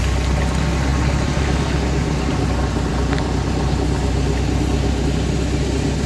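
Engine of a flood-pumping truck running steadily with a low rumble, with pumped water gushing from a discharge hose onto pavement; the sound cuts off near the end.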